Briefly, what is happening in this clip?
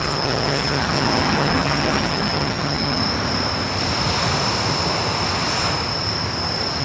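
Insects trilling in one steady high note over a constant rushing wash of surf and wind.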